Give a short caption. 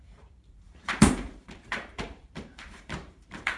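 Laughter.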